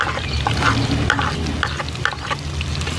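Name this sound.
frying oil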